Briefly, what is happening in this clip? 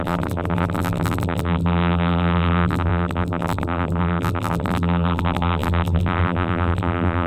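Jet ski engine running at speed close to the microphone, its pitch rising and falling over and over as the throttle is worked, over the rush of water and spray from the hull.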